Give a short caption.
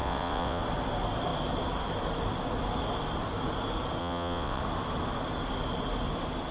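Steady wash of road traffic at night, tyre and engine noise blended into one continuous rumble and hiss with no single vehicle standing out. Above it runs a steady high-pitched chirring of insects.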